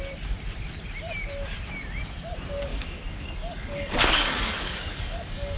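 A sharp swish of a spinning rod and line being cast, about four seconds in, with short sharp clicks before and after it. Behind it a bird repeats a low two-note call about once a second, with higher chirps.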